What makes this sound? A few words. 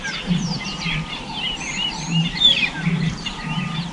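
birds and lions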